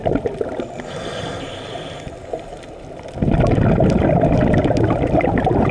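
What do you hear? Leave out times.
Muffled underwater sound through a GoPro housing of a scuba diver breathing.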